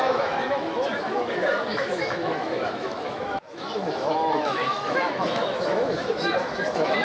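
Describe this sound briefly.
Indistinct chatter of many voices talking over one another, with no words standing out.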